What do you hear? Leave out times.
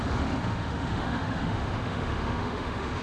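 Mack concrete mixer truck's diesel engine running steadily as the truck pulls up close.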